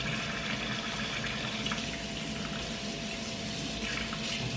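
Kitchen faucet running steadily into the sink while soapy hands are rubbed together and then rinsed under the stream near the end.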